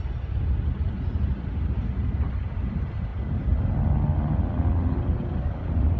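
Steady low rumble of distant heavy diesel rail-yard equipment, with a faint whine joining in about three and a half seconds in.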